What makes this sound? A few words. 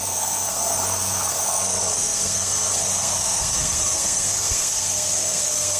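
rifle shot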